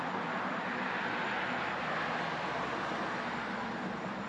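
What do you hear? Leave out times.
Road traffic driving by.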